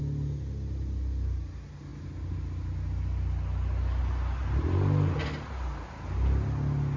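Ford Focus ST's turbocharged 2.0-litre four-cylinder engine revved in repeated blips, dropping back toward idle between them. It exhausts through a Flow FX in place of the resonator, a muffler delete and a Y-pipe to dual tips.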